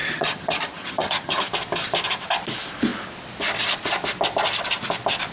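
Marker pen writing on paper: a run of short scratchy strokes, with a brief pause a little past halfway.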